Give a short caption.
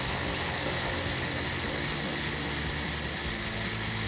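A cordless electric ratchet with a 10 mm socket runs steadily, backing a bolt out of a plastic wheel well liner.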